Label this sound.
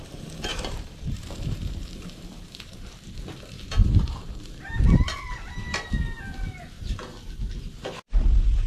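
rooster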